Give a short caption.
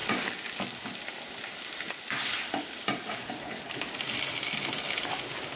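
Fried potato chunks sizzling in hot oil in a nonstick frying pan while a spatula scrapes and scoops them out, with frequent clicks and taps against the pan and plate.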